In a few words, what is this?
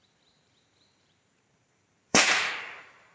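rifle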